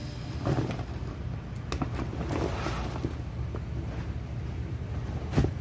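Shopping bags being moved and set down on a table: scattered rustling of plastic and fabric with soft knocks, the two sharpest near the end.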